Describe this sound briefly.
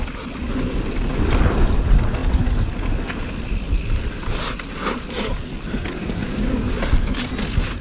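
Mountain bike riding down a dirt trail: a constant noisy rumble of tyres rolling over dirt and rocks, with scattered knocks and rattles from the bike over the bumps.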